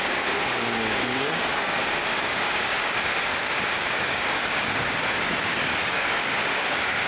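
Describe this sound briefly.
Heavy rain pouring steadily while an MTR East Rail Line electric multiple-unit train passes on the next track.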